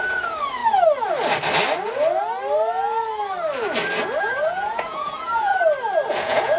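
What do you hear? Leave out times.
Stepper motors of a homemade plywood CNC router driving the axes along threaded rods.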